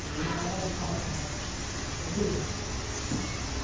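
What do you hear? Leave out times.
Chicken, chilies and onions sizzling gently in a wok over a weak gas flame, with a metal spatula stirring and clinking against the pan.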